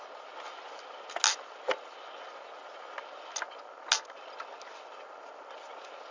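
Hands stitching a leather wallet: a few short sharp clicks and rustles as the thread is pulled and the leather handled, the loudest about one and a half seconds and four seconds in, over a faint steady hiss.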